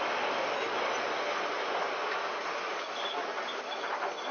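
Harz narrow-gauge steam train's carriage rolling slowly along a station platform, its wheels giving a thin, steady high squeal that grows louder about halfway through, with a few clicks from the rails near the end.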